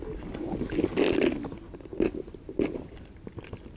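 A clear plastic lure box being handled and opened: rustling and rattling of plastic, then two sharp plastic clicks about half a second apart.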